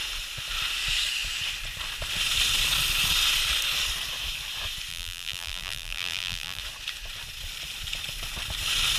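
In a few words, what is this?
skis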